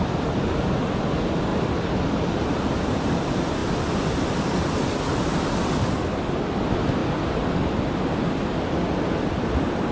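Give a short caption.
Loud, steady rushing of a waterfall running higher than normal after two days of rain.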